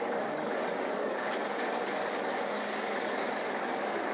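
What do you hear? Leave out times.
Karosa B941 articulated city bus's diesel engine running under way, heard from on board, over steady road noise.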